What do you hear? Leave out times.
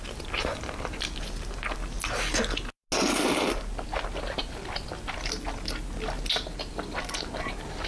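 Crunchy bites and chewing of fried chicken, picked up close by a clip-on microphone: a dense run of irregular crackles and mouth sounds.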